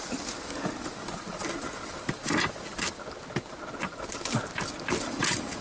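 Scattered scrapes and small knocks from a hand groping in a rock crevice, trying to work loose a bone wedged under the stone. The sounds are sparse at first and come more often from about two seconds in, with one sharper knock a little past halfway.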